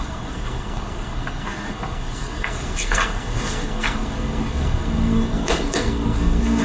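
Handling noise from a small plastic radio alarm clock being turned over in the hands: scattered light clicks and knocks, then louder rubbing and scraping of the plastic case near the end.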